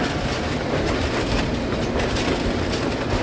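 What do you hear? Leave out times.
Shopping cart rolling along a supermarket aisle, its wheels rattling steadily on the floor.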